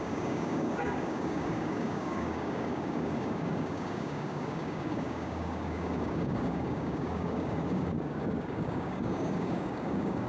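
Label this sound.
train horn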